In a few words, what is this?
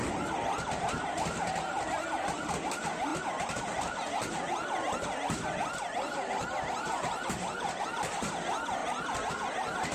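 siren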